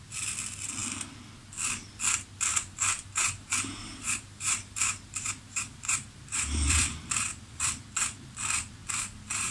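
GEM 1912 single-edge safety razor cutting through lathered stubble on the chin and neck: a faint, quick run of short scratching strokes, about three a second.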